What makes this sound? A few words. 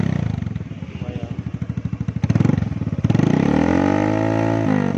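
scooter exhaust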